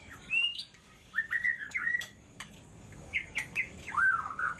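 A bird chirping and calling in quick runs of short notes that glide up and down, with light clinks of spoons on plates.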